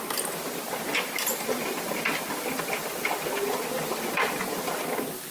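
AEG Lavamat L88489FL front-loading washing machine tumbling its load: a faint, uneven churning with irregular light clicks and taps as the drum turns. It goes quieter shortly before the end.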